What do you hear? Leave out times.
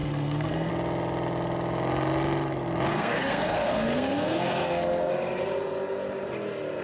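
A car's burnout.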